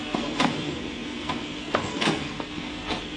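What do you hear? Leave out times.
EMS 1725 cherry pitting machine running.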